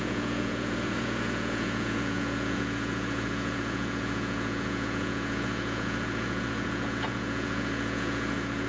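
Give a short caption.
Case 580 backhoe loader's engine running steadily while it pushes over a tall sycamore.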